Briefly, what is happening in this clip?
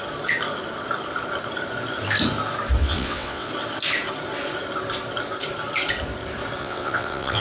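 Bathwater in a filled tub lapping and dripping as a sock-clad foot steps in and moves among submerged boots, with a few sharper splashes.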